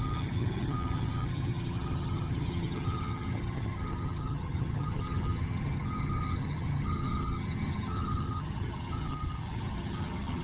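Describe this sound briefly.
Cat 966L wheel loader's diesel engine running and revving as it works.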